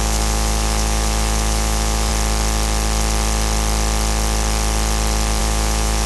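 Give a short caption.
Steady electrical hum: a low buzz with a stack of evenly spaced overtones, unchanging in pitch and level, with no crowd or game sounds over it.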